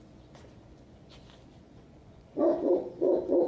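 A dog barking four times in quick succession, in two pairs, just past the middle.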